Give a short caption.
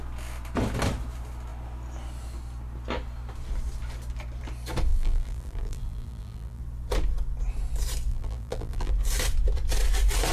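Scattered clicks, taps and knocks of cardboard collection boxes and a clear plastic case being handled on a table, over a steady low hum.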